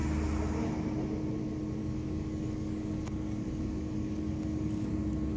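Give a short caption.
MAZ 205 city bus heard from inside the passenger cabin while under way: the engine and drivetrain run steadily with a constant whine.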